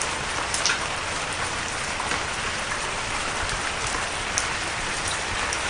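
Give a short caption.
Steady rain: an even hiss of many drops, with scattered sharper ticks of single drops landing.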